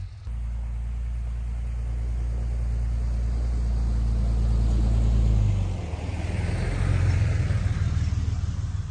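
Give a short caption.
Dodge Ram 2500 pickup's engine running steadily, warming up after a cold winter start.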